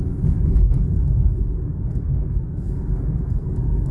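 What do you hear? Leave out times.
A car driving along a hilly road, heard from inside the cabin: a steady low rumble of engine and tyres.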